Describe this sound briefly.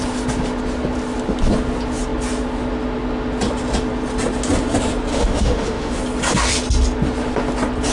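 Cardboard box flaps and paper inserts being handled and pulled out.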